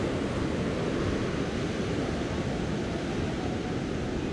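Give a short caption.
Ocean surf breaking and washing beneath the pier, a steady rushing noise, mixed with wind buffeting the microphone.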